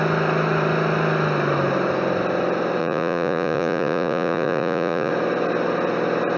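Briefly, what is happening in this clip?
Radio-controlled 1/12 scale DUKW amphibious model running, heard from on board.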